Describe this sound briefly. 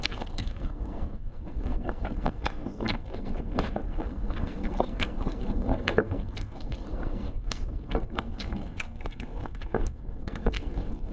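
Close-miked eating: a person biting, chewing and crunching on spicy chicken feet, with dense irregular wet clicks and crackles throughout.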